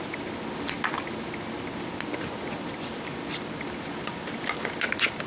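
Small handling noises at a fly-tying vise: a few sharp clicks, then a patter of faint ticks and rustles near the end, as hands and a scissor-like tool work the fly's folded foam body.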